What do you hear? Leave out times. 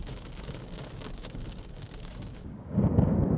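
Rain and wind beating on a car while driving through a storm.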